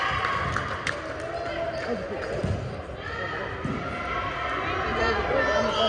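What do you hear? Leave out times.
Indoor volleyball rally sounds in a large echoing hall.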